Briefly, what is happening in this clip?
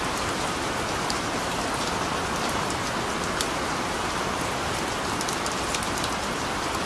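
Steady rain falling: a dense, even hiss with scattered sharp drop ticks.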